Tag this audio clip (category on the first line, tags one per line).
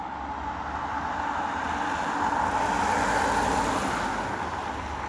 Soundscapes > Urban
Drive-by
field-recording